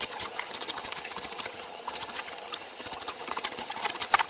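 Sharpie marker scratching and tapping on a pad of sticky notes as letters are written, a quick, uneven run of small scratches, with the paper rustle of notes being lifted off the pad.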